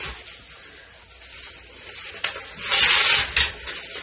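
Newspaper being torn by hand: a quiet start, then a short hissy rip about three seconds in, trailing off in a few smaller tears.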